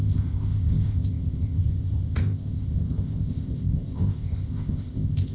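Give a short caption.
Hand-stitching leather with two needles and thread: faint handling sounds and a few sharp small clicks.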